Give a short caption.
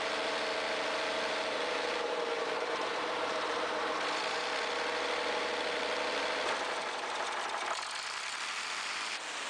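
Diesel engine of an old Bray wheel loader running steadily as the machine drives, its note dipping in pitch a few times as engine speed changes.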